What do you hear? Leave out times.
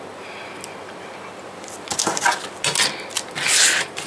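A paper planner and washi tape being handled on a craft mat.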